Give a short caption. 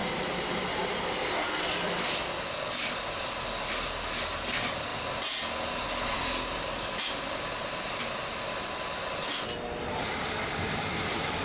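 Hand-tool work on metal: scattered short knocks and scrapes, about ten of them at irregular intervals, over a steady background hum.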